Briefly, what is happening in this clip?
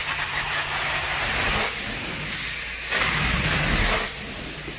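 Carpet extraction wand drawn back and forth over Berber carpet.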